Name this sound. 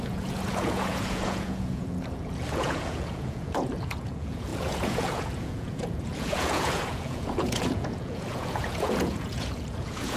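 lake waves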